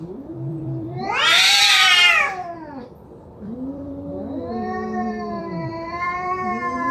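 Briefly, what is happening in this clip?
Two orange tabby cats caterwauling at each other in a standoff: drawn-out wavering yowls.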